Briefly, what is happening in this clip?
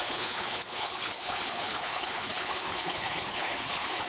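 Large farm machine's engine running steadily under a dense, even hiss.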